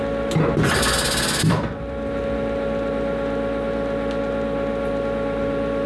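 Haas vertical mill spindle taking a CAT40 tool holder: a knock as the holder is pushed into the spindle, about a second of air hissing from the spindle while the tool release is held, then a clunk as the tool is clamped. After that the machine hums steadily.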